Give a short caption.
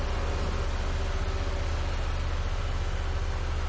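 Heavy road-construction machine's engine running steadily under load, a low droning hum.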